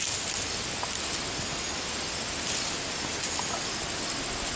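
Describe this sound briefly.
Great Dane puppies rustling through flower plants.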